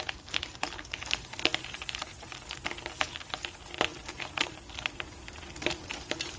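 Bicycle rolling over dry leaves, twigs and cracked asphalt: a dense, irregular run of crackles and clicks from the tyres and the rattling bike.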